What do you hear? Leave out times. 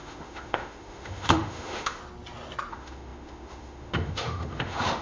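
Electric drill boring the hole for a pedal's rotation-limiting screw.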